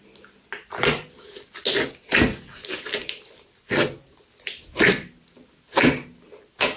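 A large mass of mixed slime kneaded and squeezed by hand, giving sharp pops and clicks as air pockets burst out of it, about one a second.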